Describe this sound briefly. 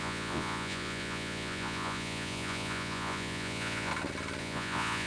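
Zubr 12 hp two-wheel tractor's single-cylinder diesel engine running under load as it pulls a trailer uphill.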